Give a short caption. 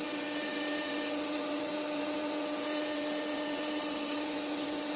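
CNC woodworking machining centre running under a steady rushing machine noise.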